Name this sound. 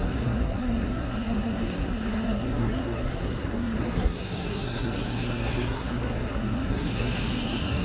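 electric train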